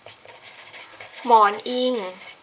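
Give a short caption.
A felt-tip marker pen writing on a paper sheet, scratching in short strokes in the pauses between a woman's spoken words.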